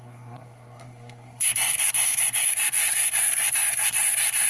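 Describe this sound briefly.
Antique sandstone grinding wheel turning with the steady low hum of its treadmill DC motor, while a dressing tool is pressed against its face in three long rasping passes to grind down the high spots and true the stone. Between passes only the motor hum is heard.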